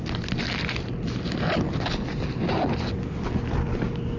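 Close handling noise of fishing tackle being worked by hand: scattered light clicks, rustles and scrapes, with a faint steady hum underneath.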